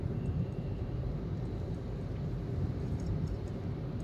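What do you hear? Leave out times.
Steady low rumble of a Hyundai i20 hatchback driving at an even speed, engine and tyre noise heard from inside the cabin, with a few faint ticks.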